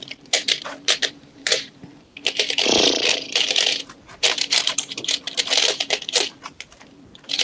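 Moyu 15x15 puzzle cube being turned by hand: quick runs of plastic clicking and clacking as its layers are twisted, broken by short pauses.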